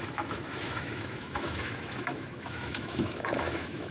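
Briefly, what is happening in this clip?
Wet fishing net being hauled by hand into a small boat: an irregular patter of dripping water with scattered knocks and rustles.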